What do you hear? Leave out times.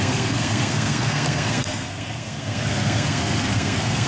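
Steady low rumble of an idling fire engine's diesel.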